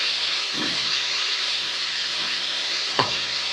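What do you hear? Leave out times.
Food frying in a pan: a steady, even sizzle.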